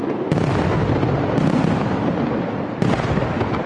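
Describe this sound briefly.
Aerial fireworks shells bursting in rapid succession.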